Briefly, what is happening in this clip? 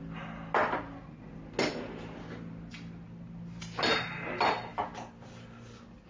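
Metal spoon and ceramic bowls clinking on a table: several sharp, briefly ringing clinks.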